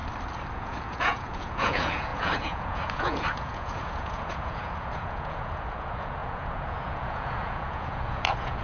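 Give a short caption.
Steady wind and handling noise on a handheld camera's microphone.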